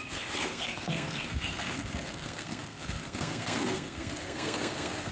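Clear plastic bag crinkling and rustling as it is handled and opened by hand, its contents of dried dates shifting inside, with a louder crackle about four seconds in.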